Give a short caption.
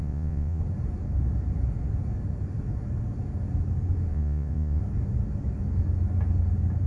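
Steady low rumble and hum of a container ship under way, its engine and hull droning, swelling and easing slightly from moment to moment.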